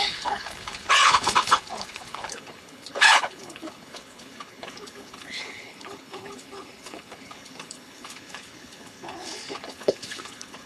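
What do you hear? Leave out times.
Domestic chickens clucking.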